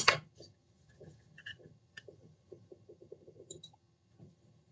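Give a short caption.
Laptop motherboard being handled on a workbench.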